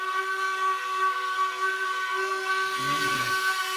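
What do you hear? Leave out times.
Dremel rotary tool running at a steady high speed, spinning a dismantled washing-machine pump motor: a constant whine made of several steady pitched tones.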